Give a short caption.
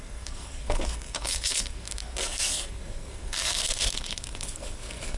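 Hands tearing apart a soft coppe bread roll filled with blueberry jam and margarine, with crinkling of its plastic wrapper: several irregular bursts of tearing and crinkling.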